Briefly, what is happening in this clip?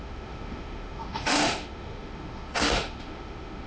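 A series of short, sharp clicks and knocks at irregular intervals, about nine in all, over faint room hiss.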